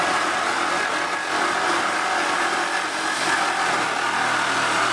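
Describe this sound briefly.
Reciprocating saw cutting through a thin sheet-metal water heater shroud, with a buzzing, rattling run.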